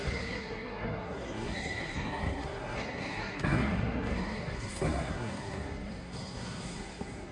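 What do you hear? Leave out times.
Boxing gloves thudding in repeated short punches during sparring, with shoes scuffing on the ring canvas, over the voices of people in the gym.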